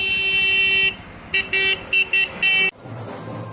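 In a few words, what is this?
vehicle horn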